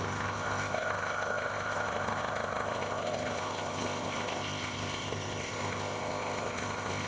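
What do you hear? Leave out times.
Scroll saw running steadily, its blade moving rapidly up and down as it cuts curves in a wooden puzzle blank.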